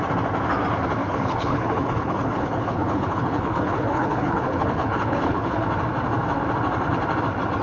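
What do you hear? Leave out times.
Twin V250 outboard motors idling, a steady rumble.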